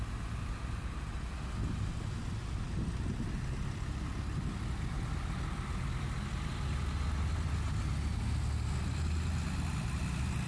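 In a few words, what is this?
tractor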